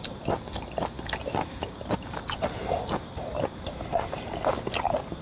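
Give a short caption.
Close-miked chewing of raw flounder sashimi: many small, irregular wet mouth clicks and smacks.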